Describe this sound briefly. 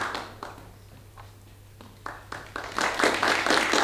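Audience applause: a burst of clapping that fades, a few scattered claps.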